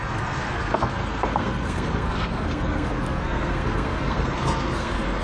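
Steady low hum of a car heard from inside its cabin, with a few light clicks.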